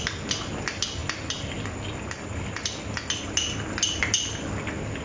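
A spoon stirring sauce in a non-stick frying pan, knocking and scraping against the pan in irregular clicks, about two or three a second.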